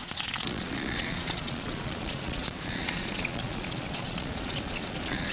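Two whole trout sizzling steadily in hot olive oil in a frying pan over a campfire, a dense crackling hiss.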